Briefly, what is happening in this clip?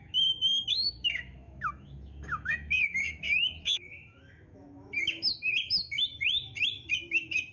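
Oriental magpie-robin (kacer) singing in full voice: loud, fast runs of varied whistles, sweeps and trills, laced with phrases borrowed from other birds' songs. It sings in four bouts with short pauses between.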